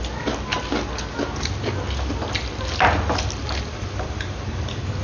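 Rice and dal being mixed and eaten by hand from steel plates: soft wet mixing sounds and small clicks, with one sharper click about three seconds in.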